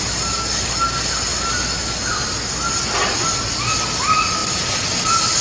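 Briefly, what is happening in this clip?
Tropical forest ambience: a steady high-pitched drone, typical of insects.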